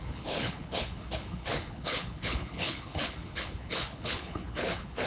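Small paintbrush dabbing and scrubbing wet paint into carved styrofoam, a run of short scratchy swishes about two to three a second.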